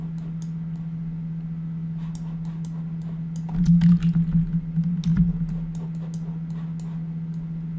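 Scattered computer mouse and keyboard clicks over a steady low electrical hum, with a louder low rumble lasting about a second and a half, about four seconds in.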